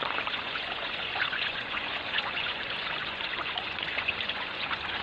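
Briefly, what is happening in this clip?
Small backyard pond waterfall: water spilling steadily from a raised basin into the pond below, a constant trickling splash.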